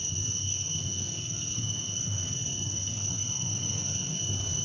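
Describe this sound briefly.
Insects droning steadily at one high, unchanging pitch, with a low rumble beneath.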